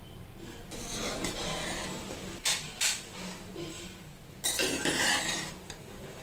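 Metal spoon scooping and turning cooked biryani rice in a dark cooking pot: soft rustling of the rice, two sharp clinks of the spoon against the pot about two seconds in, and a burst of scraping a couple of seconds later.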